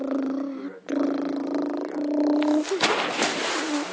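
A person's voice making a held, buzzing engine noise for a toy bus. It breaks off once about a second in, runs again for nearly two seconds, then gives way to a breathy rushing hiss near the end.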